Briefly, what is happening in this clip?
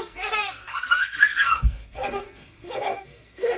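Children laughing in a run of short bursts during playful wrestling.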